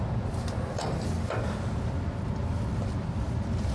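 A few light metal clicks and taps as a caliper bolt is slipped into a trailer disc brake caliper and started by hand; the sharpest click comes about a second in. A steady low hum runs underneath.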